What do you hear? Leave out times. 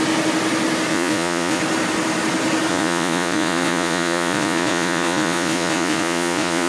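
Steady cockpit noise of a Cessna Citation Excel business jet in flight on approach: a constant rushing hiss with a steady low hum underneath.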